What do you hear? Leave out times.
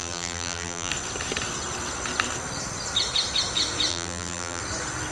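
Outdoor birdsong.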